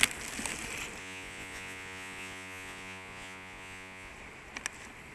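Plastic bubble-wrap crackling and clicking as it is peeled back off the top bars of a beehive, mostly in the first moment, then a faint steady hiss with a couple of small clicks near the end.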